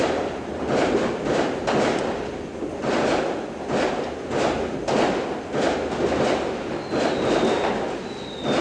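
New Year fireworks going off one after another, a steady run of bangs and crackles, with a few short high whistles in the second half.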